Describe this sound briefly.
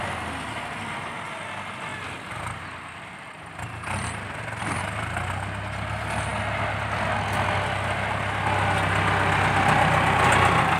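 Ford 6640 tractor's four-cylinder diesel engine working under load as its front blade pushes soil, with a loud exhaust note.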